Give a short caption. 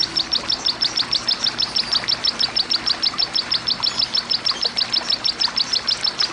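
A small cici-type songbird giving a 'tembakan' burst.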